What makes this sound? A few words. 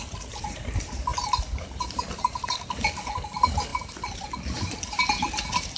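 sheep bell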